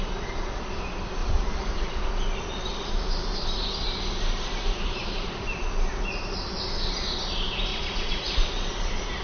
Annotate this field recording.
Comana is a natural reserve habitat 30 kms outside of Bucharest, Romania.